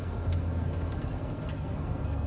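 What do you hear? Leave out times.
Engine and road noise heard from inside a moving patrol car.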